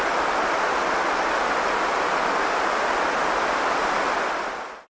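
A steady, even rushing noise like static or distant surf, fading out quickly near the end. It is a produced space-sound track of the kind offered as the 'sound' of a moon.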